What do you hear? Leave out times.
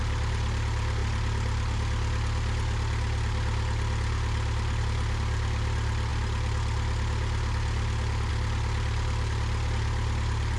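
Cessna 172's piston engine and propeller running steadily at taxi power, heard close up from outside under the wing.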